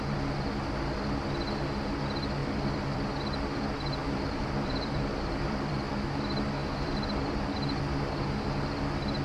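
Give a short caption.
Steady ambient hum and hiss with a cricket chirping over it.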